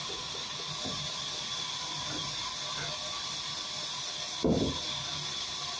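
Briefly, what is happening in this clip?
Sawmill vertical band saw running with a steady high-pitched whine and hiss as a log is worked against the blade.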